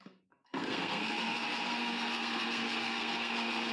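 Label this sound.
blender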